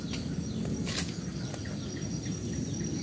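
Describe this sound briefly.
Rural yard ambience: a steady high-pitched insect drone.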